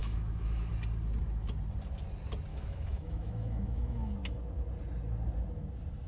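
Van driving slowly, heard from inside the cab: a steady low road rumble with scattered short ticks from the tyres on a gravel road.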